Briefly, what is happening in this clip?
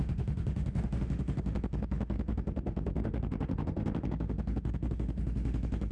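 Can-Am Outlander 1000's V-twin engine running loud through a newly fitted RJWC aftermarket exhaust with its silencer insert not yet fitted: a deep idle.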